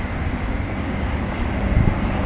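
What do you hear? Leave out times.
Outdoor vehicle or engine rumble with a steady low hum.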